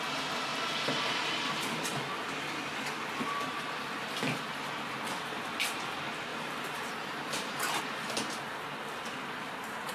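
Scattered sharp clicks and knocks from a red squirrel climbing and tugging at a hanging coconut-shell feeder, over a steady background hiss.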